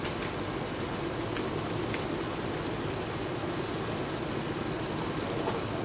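Steady hum of city background noise, with a few faint ticks.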